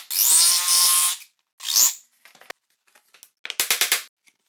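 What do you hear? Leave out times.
Laminate floor planks being knocked into place with a hammer and pull bar.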